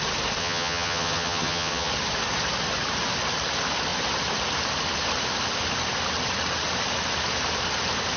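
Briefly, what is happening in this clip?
Water from a man-made stone garden waterfall cascading over rocks into an ornamental pool: a steady rushing hiss that stays the same throughout.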